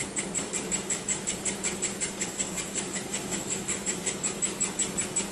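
Handheld 3D printing pen's filament feed motor running as it pushes ABS filament out of the hot nozzle: a rapid, even ticking about five times a second over a faint high whine. The ticking grows a little louder and cuts off near the end.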